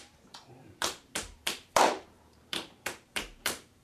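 Fists slapping into open palms, counting out rock-paper-scissors: about ten sharp smacks in uneven runs.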